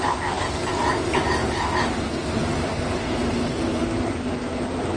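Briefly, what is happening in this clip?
Oil sizzling in a small wok as seeds fry, with a metal spoon stirring and scraping the pan.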